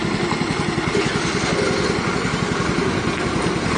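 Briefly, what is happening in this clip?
Small petrol scooter engine idling steadily.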